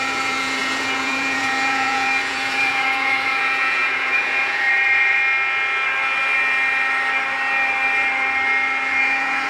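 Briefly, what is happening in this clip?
iRobot Scooba floor-washing robot running on tile, its motors making a steady whine of several held tones over a hum.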